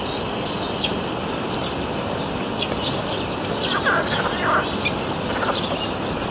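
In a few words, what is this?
frog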